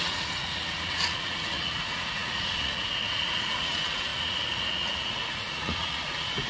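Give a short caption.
Chainsaw running steadily, cutting into the trunk of a standing tree being felled.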